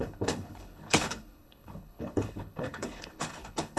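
Sharp plastic clicks and knocks from an HP DeskJet 2720 inkjet printer as an HP 305 ink cartridge is pushed and snapped into its carriage, with handling noise between them. The loudest click comes near the end.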